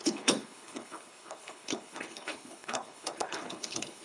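Clicks from a hand-held glue-pull dent lifter being worked on a glued tab on a car's body panel, pulling out a hail dent: a sharp click about half a second in, then a run of lighter, irregular ticks.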